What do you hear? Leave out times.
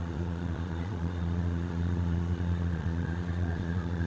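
Steady low rumble of a moving vehicle heard from inside the cabin: the running noise of travel at speed.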